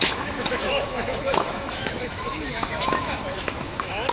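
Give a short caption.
Tennis balls struck by racquets and bouncing on a hard court during a baseline rally.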